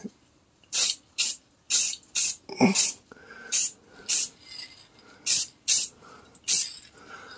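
Aerosol spray can of Krylon Rust Tough gloss enamel paint hissing in about ten short bursts, each well under half a second, with pauses between them, as a light coat of paint is laid on.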